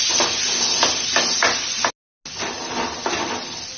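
Diced carrots sizzling in hot ghee in a non-stick kadai while being stirred, with a few short scrapes and knocks of the spoon against the pan. The sound cuts out briefly just past the middle.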